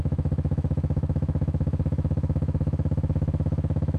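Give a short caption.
Royal Enfield 350 single-cylinder motorcycle fitted with a SANS Flat Head Black aftermarket silencer, running under way with a clear mix of bass and thump from the exhaust that is not harsh and has no popping. The engine note breaks briefly a few times as the bike is shifted up through the gears to fourth.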